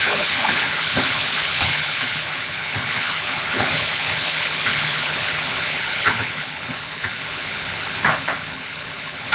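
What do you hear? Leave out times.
Cabbage stir-fry sizzling in a hot non-stick wok.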